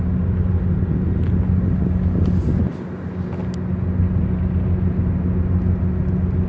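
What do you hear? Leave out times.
A steady low machinery hum holding a constant drone, with wind buffeting the microphone in uneven gusts.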